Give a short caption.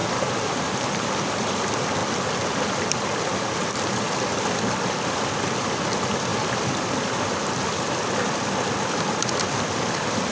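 Small rocky stream tumbling over boulders in a short cascade: a steady rush of water.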